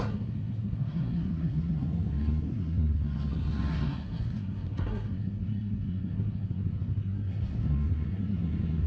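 Truck engine running at low speed while towing a tandem-axle boat trailer forward and back, with a few short knocks and a brief creak about three and a half seconds in; it cuts off suddenly at the end. This is a test of the trailer's newly installed Dexter EZ-Flex suspension for the crackle and squeak that tandem axles make when backed.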